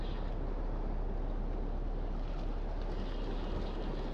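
Steady wind noise on the microphone over waves washing against coastal rocks.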